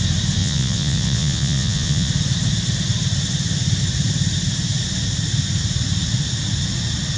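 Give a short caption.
Steady, unbroken high-pitched insect chorus over a low steady hum.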